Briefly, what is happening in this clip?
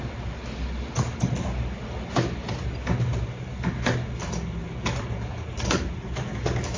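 Typing on a computer keyboard: faint, irregularly spaced key clicks over a low steady hum.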